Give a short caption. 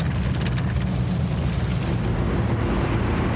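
Martin Mars flying boat's four radial piston engines droning steadily as the aircraft runs across the water.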